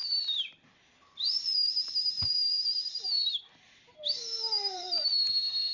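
Long, high, steady whistle tones, about two seconds each and three of them, with a dog howling along in a lower voice that slides down in pitch during the third.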